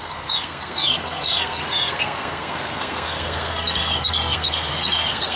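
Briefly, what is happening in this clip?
A small songbird singing several phrases of short, high, falling chirps. The last phrase is a quick run of repeated notes that fades away, over faint outdoor background noise.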